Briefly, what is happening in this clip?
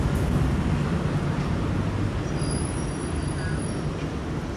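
Steady low rumble of a moving vehicle, slowly easing off, with a few faint high squeals.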